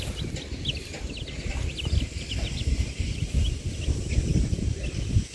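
Small chicks peeping: many short, high peeps, several a second, over a low rumbling noise.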